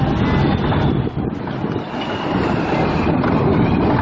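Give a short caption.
Narrow-gauge passenger train running along the track, heard from a coach window.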